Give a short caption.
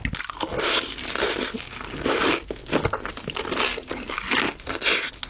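Close-up eating sounds: crispy fried chicken crunching and being chewed in many irregular bites.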